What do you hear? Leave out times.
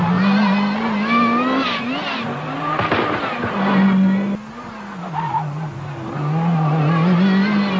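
Lancia Delta S4 prototype's supercharged and turbocharged four-cylinder engine revving hard, its pitch climbing and dropping several times through the gears. Short hissing bursts come as the revs fall: the intake relief valve venting excess boost, the 'sneezed whistle' the S4 was known for.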